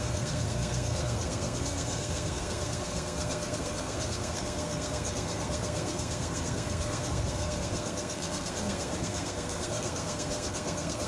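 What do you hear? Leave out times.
Steady background noise with a faint, constant hum and low rumble; no distinct events.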